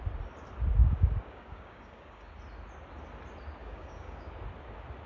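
Outdoor rural ambience: a steady faint hiss, with a brief low rumble of wind on the microphone about half a second in. A few faint high bird chirps are scattered through it.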